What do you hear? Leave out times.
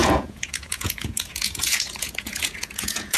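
Foil Pokémon booster pack wrapper crinkling as it is handled and torn open.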